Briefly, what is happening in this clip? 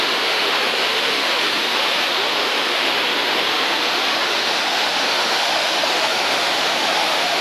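Steady rush of a shallow stream running fast over boulders and stones.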